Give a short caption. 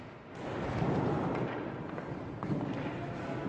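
Ice hockey skate blades scraping and stopping on the ice.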